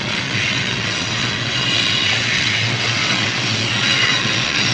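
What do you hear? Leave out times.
Steady low drone of a freight train's diesel locomotives running nearby, an unbroken engine hum.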